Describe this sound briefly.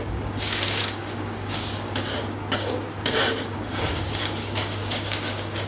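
Scissors snipping through paper pattern sheets, with crisp paper crackling and rustling as the sheets are handled, irregular short crunches over a steady low hum.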